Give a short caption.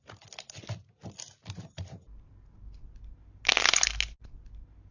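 Hands stretching and pressing sticky glittery slime, giving a quick run of small clicks and pops.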